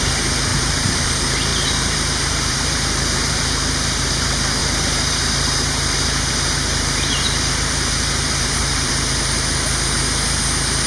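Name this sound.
insects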